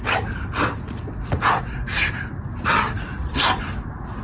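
A man breathing hard in quick, sharp gasps, roughly two breaths a second, from the exertion of doing burpees.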